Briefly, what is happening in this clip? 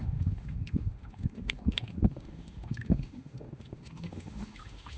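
Shallow water trickling and lapping among rocks, with a low rumble underneath and scattered small clicks.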